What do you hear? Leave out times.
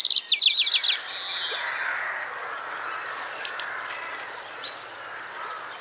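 Songbirds singing, with repeated rapid high trills overlapping one another.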